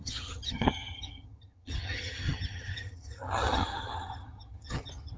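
Gusts of wind buffeting the microphone in deep rumbles, twice strongly (at the start and about two and a half seconds in), over rustling and small clicks as hands work in a landing net.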